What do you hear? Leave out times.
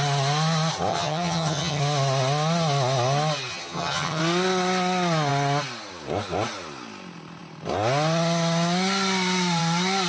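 Two-stroke chainsaw cutting anjili wood.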